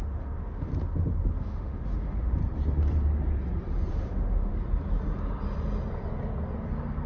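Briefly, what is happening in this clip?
A pickup truck running, heard from inside the cab: a steady low rumble, with the engine note rising and falling.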